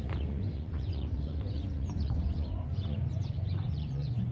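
Birds chirping: many short, quick, downward-sweeping chirps overlapping throughout, over a steady low rumble, with one sharp knock a little over two seconds in.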